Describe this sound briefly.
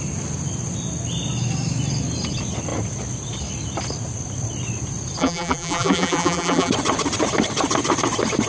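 Hand-operated tyre pump re-inflating a plugged car tyre: two spells of quick, rasping pump strokes with a short pause between. Birds call and insects drone steadily behind it.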